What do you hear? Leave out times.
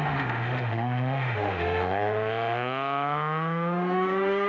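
Rally car engines revving hard. The pitch climbs, drops back at each gear change or lift, and climbs again, over and over.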